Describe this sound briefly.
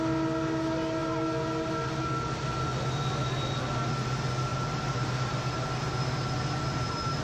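A train crossing the bridge in front of a large waterfall.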